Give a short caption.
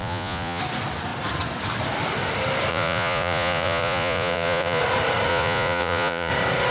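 A distant engine drone.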